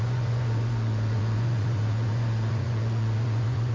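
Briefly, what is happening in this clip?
Cabin drone of a Cessna 310Q's two six-cylinder Continental piston engines and propellers in flight: a steady low hum with a set of even tones above it, unchanging in level.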